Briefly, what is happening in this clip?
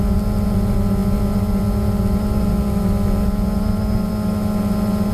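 DJI Phantom quadcopter's motors and propellers buzzing in flight, picked up by the camera it carries, with wind rushing over the microphone.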